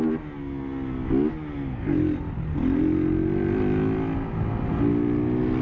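Motorcycle engine heard from the rider's seat while riding in traffic. The engine note drops about half a second in as the throttle eases, rises and falls briefly a few times, then holds a steady pitch with a small step up near the end.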